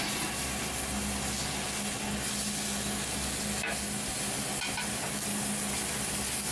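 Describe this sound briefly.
Beaten egg sizzling in a rectangular tamagoyaki pan over a gas burner.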